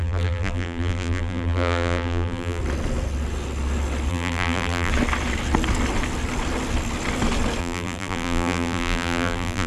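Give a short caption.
Scott Ransom full-suspension mountain bike running fast down a rough dirt trail, heard from a chin-mounted action camera: steady wind rush on the microphone and tyre noise, with frequent knocks and rattles from the bike over bumps.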